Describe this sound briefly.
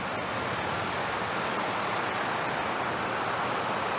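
Motorcade of a limousine and SUVs driving slowly past, a steady hum of engines and tyres on the road.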